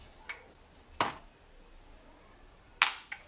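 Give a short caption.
Handling noise from a plastic car turn-signal housing being turned over in the hands: scattered small clicks and taps.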